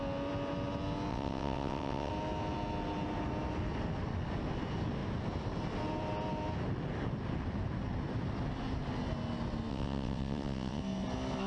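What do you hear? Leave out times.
Triumph Daytona 675R's inline three-cylinder engine at high revs on track, heard from a camera on the bike with heavy wind rush.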